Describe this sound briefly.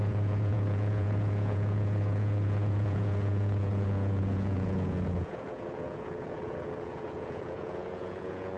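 Small airboat's V8 engine and propeller running at speed, a loud steady drone.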